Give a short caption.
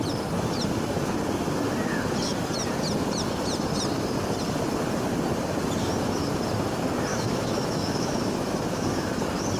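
Steady rushing noise of wind on the microphone.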